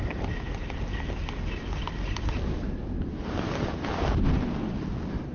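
Spinning reel handled, giving a few light clicks over a steady hiss, then a loud rushing whoosh that builds and peaks about three and a half seconds in.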